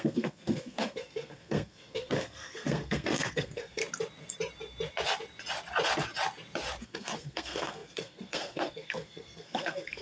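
A stirring utensil knocking and scraping against a pot as wheat flour is worked into boiling water to make a stiff wheat swallow. The knocks are irregular and keep coming, with scraping between them.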